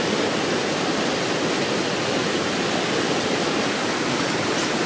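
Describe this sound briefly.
Steady rushing noise with no pitch to it, unchanging throughout.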